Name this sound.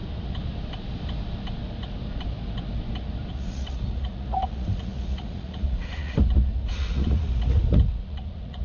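turn signal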